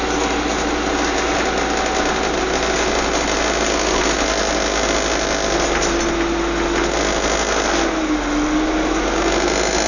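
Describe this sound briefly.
A vehicle's motor whining, its pitch climbing and dipping several times, over a steady rumble.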